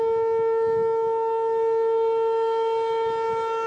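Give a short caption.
ASC T-135 AC/DC rotating outdoor warning siren sounding a steady alert tone, about 450 Hz, on its three-minute test.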